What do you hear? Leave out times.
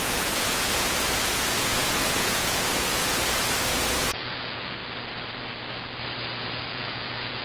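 Receiver static from an RTL-SDR dongle tuned to an empty frequency.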